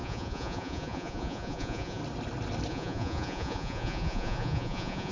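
Mutton gravy simmering in an open pressure cooker: a steady, quiet bubbling hiss with a couple of faint ticks.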